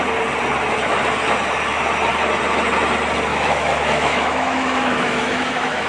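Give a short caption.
Steady whirring drone of a small motor.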